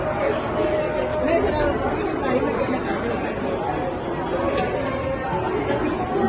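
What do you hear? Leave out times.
Voices and chatter in a large indoor hall.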